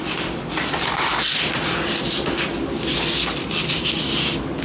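A sheet of paper rustling and crinkling as it is handled and folded in half by hand, with quick scrapes as it slides and is creased; loudest a little over a second in.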